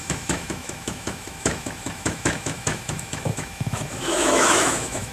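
A towel scrubbing the inside of a car door window, working along the glass edges in quick rubbing strokes, about four a second. About four and a half seconds in there is a louder hiss lasting about a second.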